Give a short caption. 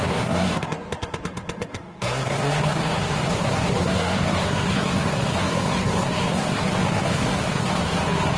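Sopwith Camel's nine-cylinder rotary engine running just after being hand-propped.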